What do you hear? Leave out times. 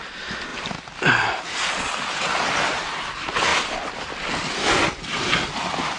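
Irregular rustling and scraping of a caver's clothing and gear brushing against moss, ferns and rock while climbing down into a tight cave entrance.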